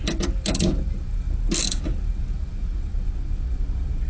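Ratchet socket wrench clicking and clinking on metal as bolts are driven in on a power inverter: a few sharp clicks in the first second, then a short rasp near two seconds, over a steady low rumble.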